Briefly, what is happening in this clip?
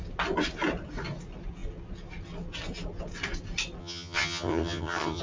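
Scissors cutting open a wrapped package: scattered snips, clicks and crinkling.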